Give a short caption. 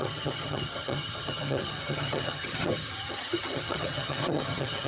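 Knife chopping and slicing on a cutting board.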